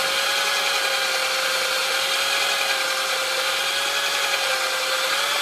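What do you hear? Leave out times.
Small cordless rotary tool running at high speed, grinding the bore of a 2.5 cc model diesel engine's cylinder; its whine wavers in pitch as the load changes.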